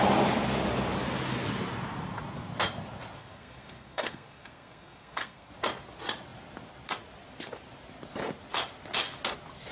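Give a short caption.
Square steel tubing of a bandsaw-mill rail frame being handled on paving stones.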